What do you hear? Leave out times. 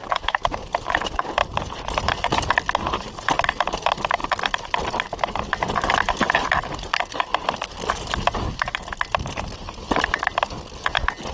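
Mountain bike descending a rocky trail: tyres crunching over loose stones and the bike rattling, a dense, uneven clatter of clicks and knocks.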